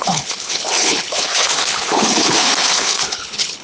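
Muddy pond water sloshing and splashing irregularly as two people wade through it, dragging a seine net along the bottom.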